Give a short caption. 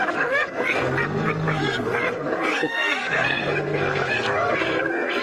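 A clan of spotted hyenas calling all at once: a dense chorus of many overlapping rising and falling cries.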